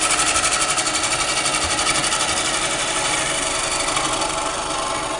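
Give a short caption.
Bowl gouge taking a rough cut on the outside of a large dry-wood bowl blank spinning on a Coronet Herald lathe. It makes a steady, fast, fluttering rasp as it peels off shavings.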